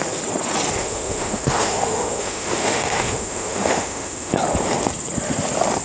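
Grasshoppers chirring in a faint, steady high-pitched drone, with footsteps swishing through tall grass and a couple of sharp clicks about one and a half and four and a half seconds in.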